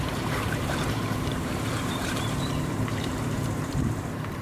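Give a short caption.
Tugboat's diesel engine running with a steady low drone while towing a car carrier.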